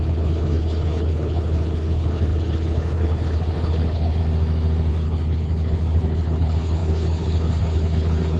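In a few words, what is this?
boat engine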